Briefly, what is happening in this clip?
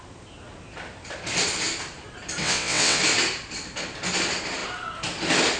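Rummaging through craft supplies for a colored pencil.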